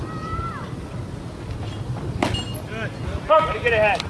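A single sharp crack of a baseball striking bat or mitt about two and a half seconds in, then voices shouting a second later.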